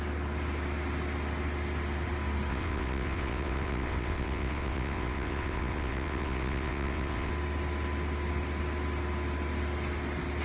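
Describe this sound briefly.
Large diesel engine of a telescopic mobile crane running steadily: a continuous low drone with a steady hum.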